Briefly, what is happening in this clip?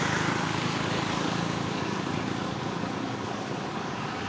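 A motor engine running steadily in the background.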